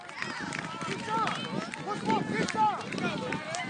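Several voices calling out and talking over one another at once, none of them clearly close to the microphone, over a general hubbub of outdoor activity.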